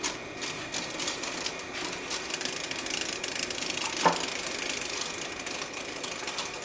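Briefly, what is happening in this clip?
A large moth fluttering inside a glass terrarium, its wings batting against the glass and screen lid in rapid, irregular tapping and rattling with a few louder knocks. A faint steady high whine runs underneath.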